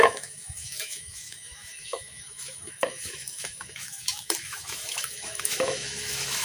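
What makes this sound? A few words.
water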